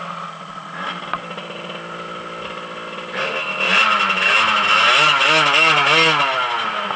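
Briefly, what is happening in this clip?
Minimoto pocket bike's small two-stroke engine idling steadily.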